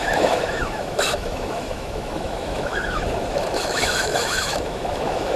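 Steady wash of water and wind on the microphone, with a few faint clicks and a brief hiss about three and a half seconds in.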